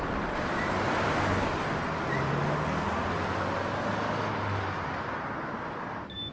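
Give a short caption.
Road traffic: cars driving past on a highway, with a steady rush of tyres on asphalt and a low engine hum.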